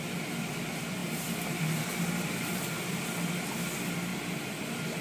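Steady drone and hiss of an automatic car wash at work, water spraying over the car, heard from inside the car.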